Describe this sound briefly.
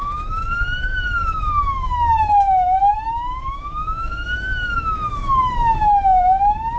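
Vehicle siren on a slow wail.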